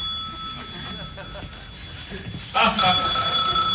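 A telephone bell rings once, starting about three seconds in and lasting a little over a second, after a quiet gap in which the previous ring fades out.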